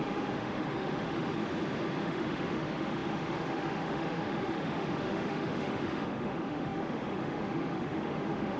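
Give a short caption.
Boeing 747-217B flight deck on final approach with the landing gear down: a loud, steady rush of airflow and engine noise, with a thin steady whine above it.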